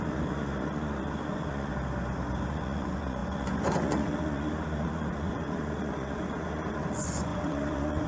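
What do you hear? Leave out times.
Diesel engine of a 2008 Bobcat 442D mini excavator running under load as the machine tracks and swings its boom and arm.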